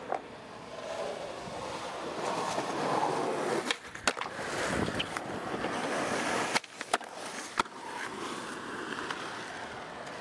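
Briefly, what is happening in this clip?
Skateboard wheels rolling over concrete and asphalt, broken about a dozen times by sharp clacks of the board striking the ground.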